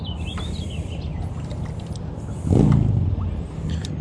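A steady low motor hum with birds chirping over it, and a louder, short, low sound about three seconds in.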